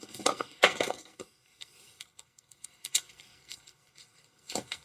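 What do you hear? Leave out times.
Plastic housing of a motion sensor being pried apart with a screwdriver and handled: scattered clicks, knocks and scrapes of plastic and circuit boards.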